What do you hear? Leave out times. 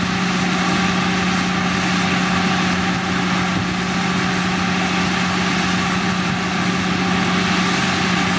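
Heavy road-construction machine's diesel engine running steadily, a constant low drone with no revving.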